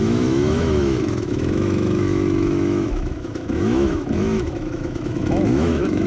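Two-stroke KTM dirt bike engine riding off-road, revving up and down in repeated throttle blips, its pitch rising and falling several times.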